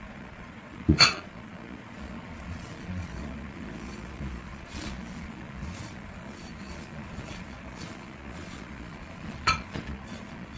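Two sharp clinks of a spoon and kitchenware, about half a second in and again near the end, over a steady low hum. Faint light rustling and ticking of breadcrumbs being pressed around an egg-coated eggplant roll in between.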